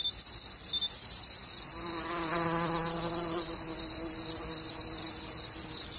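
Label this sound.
cricket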